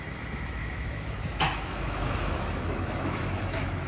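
A vehicle engine running steadily, with a single sharp knock about one and a half seconds in and a few light clicks later on.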